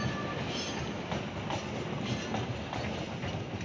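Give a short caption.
Loco-hauled passenger train of stainless-steel coaches rolling past at close range, a steady rumble with wheels clattering over the rail joints.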